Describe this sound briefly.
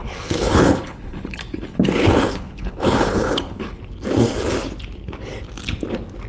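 Several people slurping noodles and chewing, with loud slurps of jjajangmyeon and jjamppong noodles again and again between quieter chewing and light clicks.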